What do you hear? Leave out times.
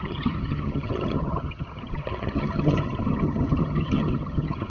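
Muffled underwater water noise picked up by a submerged camera: irregular sloshing and gurgling of churned, bubbly water as rainbow trout are stocked into the pool.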